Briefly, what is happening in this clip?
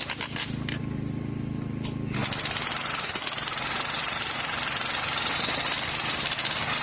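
Electric jackhammer breaking up rock.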